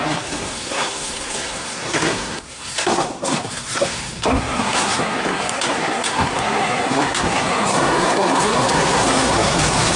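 Busy kitchen noise: a steady rushing hiss, like running water or sizzling, with scattered clinks and knocks throughout, growing louder near the end.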